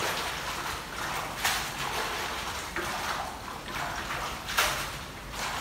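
Hands sloshing and splashing water in a plastic basin at a kitchen sink, in uneven swishes, with two sharper, louder splashes.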